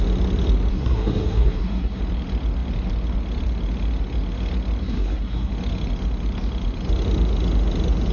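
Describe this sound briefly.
Steady wind rushing over the microphone with road noise, as heard while riding a road bike at speed.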